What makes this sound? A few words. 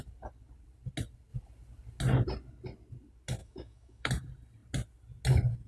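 computer mouse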